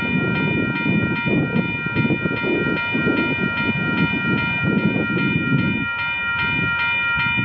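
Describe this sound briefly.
Railroad crossing bell ringing rapidly and steadily as the approaching Amtrak Pacific Surfliner rumbles closer.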